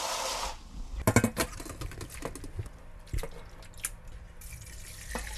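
Tap water runs into a stainless steel bowl as gamtae seaweed is scrubbed by hand, and stops abruptly about half a second in. Then come splashes, sharp knocks and wet squelching as the seaweed is lifted in a metal strainer, and a rush of muddy rinse water poured off near the end.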